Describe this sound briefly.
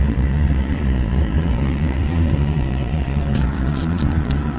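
Shin-Keisei electric commuter train running, heard from inside the front car: a steady low rumble of wheels and motors.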